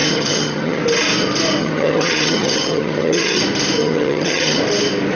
Vibrating heater above the door in the waiting room